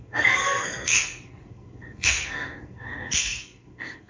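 A person snapping their fingers at a cat: sharp snaps about a second apart, each followed by a short hiss.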